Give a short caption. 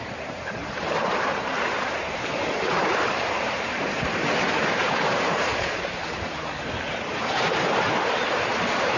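Sea surf.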